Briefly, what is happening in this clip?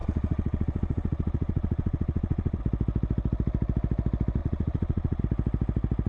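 Yamaha R15 V3's 155 cc single-cylinder engine idling steadily through a gutted ("kalkal") muffler, with an even pulse from the exhaust. The note is quiet but deep.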